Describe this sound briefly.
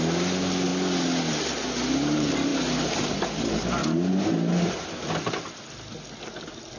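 Suzuki SJ413's four-cylinder petrol engine revving up and down under load as the 4x4 climbs out of a muddy, water-filled pit, its pitch rising and falling several times, heard from inside the cabin. A steady rush of tyre, mud and water noise runs underneath.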